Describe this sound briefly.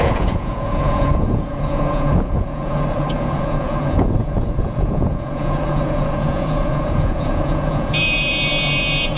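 A moving bus's engine and road noise runs throughout. Over it come repeated bursts of high-pitched horn honking.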